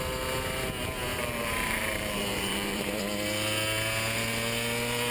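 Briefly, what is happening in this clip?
Kawasaki 150 RR's single-cylinder two-stroke engine, stock and still being run in, running hard under a rider on winding bends. Its pitch climbs as it revs up and drops sharply several times as the throttle is rolled off and gears change.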